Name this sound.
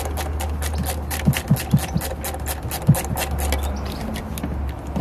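roadworks machinery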